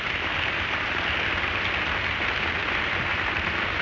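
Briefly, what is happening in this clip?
A large audience applauding.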